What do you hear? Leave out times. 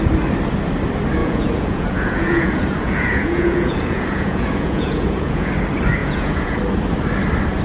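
Birds calling again and again in short, irregular calls over a steady low background rumble.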